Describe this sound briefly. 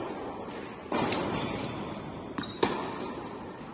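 Tennis ball struck back and forth in a baseline rally on an indoor court.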